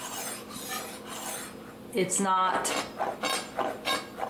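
Chef's knife rocking back and forth on a wooden cutting board, scraping at first, then tapping the board in a quick run of short knocks in the second half. A brief spoken sound comes about halfway.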